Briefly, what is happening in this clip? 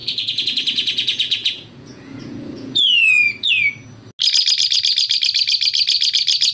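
A songbird singing fast 'tembakan' (rapid-fire) phrases.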